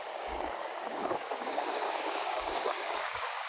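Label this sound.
sea waves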